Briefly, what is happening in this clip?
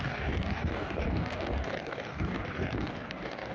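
Wind buffeting the microphone in irregular gusts, with rain pattering and scattered sharp ticks of drops.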